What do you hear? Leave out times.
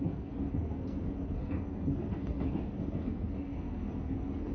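R46 subway car running on open track, heard from inside the car: a steady low rumble with the wheels clacking over rail joints.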